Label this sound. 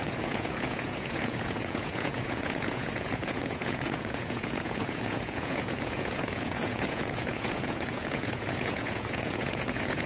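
rain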